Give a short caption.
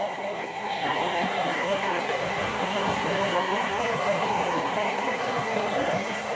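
GWR Class 387 Electrostar electric multiple unit running past, with wheel-on-rail running noise. Its traction motors whine and the whine rises slowly in pitch as the train picks up speed.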